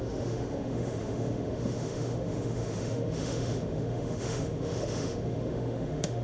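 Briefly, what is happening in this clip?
A steady low rumbling hum.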